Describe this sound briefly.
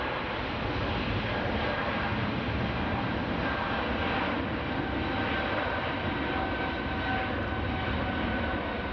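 Twin jet engines of a Boeing 777 freighter at takeoff thrust during the takeoff roll and lift-off. A steady loud jet noise carries whining tones that slowly fall in pitch.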